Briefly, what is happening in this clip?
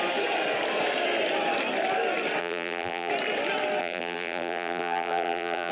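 Football crowd.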